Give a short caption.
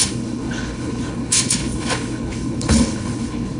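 Raw chicken breast being skinned with a kitchen knife on a foil-lined counter: faint crinkling of the foil and squishy handling, with a few sharp taps and knocks.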